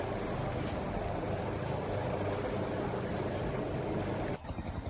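Firefighter rescue helicopter hovering low overhead, its rotor and turbine noise loud and steady. About four and a half seconds in the sound drops abruptly to a quieter, pulsing rotor beat.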